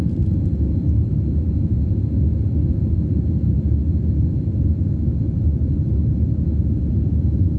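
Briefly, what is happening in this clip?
Steady low rumble of a Boeing 737's jet engines and rushing air heard from inside the passenger cabin during the climb after takeoff, with a faint steady high whine above it.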